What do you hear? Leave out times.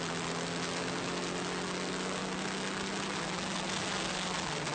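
A vintage sports racing car's engine at racing speed, heard from inside the open cockpit with wind rushing past.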